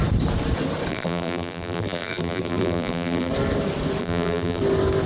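A propane tank and its rubber hose are handled and set down, giving a few faint clicks and knocks over a quiet outdoor background, the clearest knock about two seconds in.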